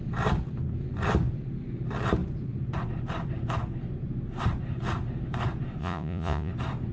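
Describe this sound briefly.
Chef's knife chopping on a wooden cutting board: irregular sharp knocks of the blade on the board, sometimes in quick runs of three or four, over a steady low hum.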